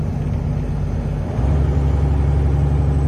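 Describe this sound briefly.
Interior sound of a Gardner 6LXCT six-cylinder turbocharged diesel bus engine pulling the bus along at road speed, a deep steady drone mixed with road noise.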